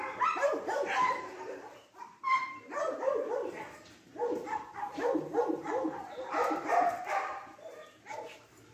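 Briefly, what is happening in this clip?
A pack of dogs barking, yipping and whining at once, overlapping in long runs that break off into short lulls several times.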